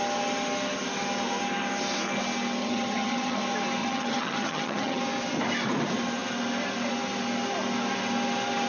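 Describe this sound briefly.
Steady hum of factory machinery.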